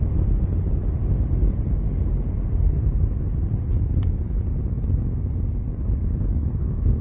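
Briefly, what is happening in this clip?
Steady low rumble of a car driving on a paved country road, engine and tyre noise heard from inside the cabin.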